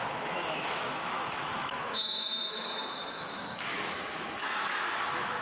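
A referee's whistle blown once in a long steady blast of about a second and a half, over a steady din with scattered knocks.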